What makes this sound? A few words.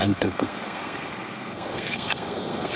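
insect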